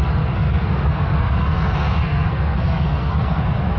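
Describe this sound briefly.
Boeing 737-800's CFM56 jet engines at low taxi thrust, heard from beside the runway as a steady low rumble with a faint hiss above it.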